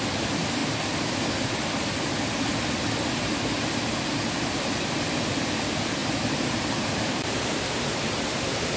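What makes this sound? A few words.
water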